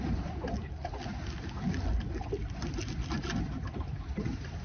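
Knife slicing a split into a piece of fish bait on a cutting board: faint, scattered small cuts over a steady low rumble of wind and water around a small boat.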